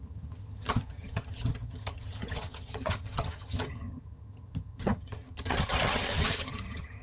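Cardboard shipping box being handled: a few knocks and thumps as it is turned over, then the crinkling rustle of brown packing paper being pulled out of it about five and a half seconds in.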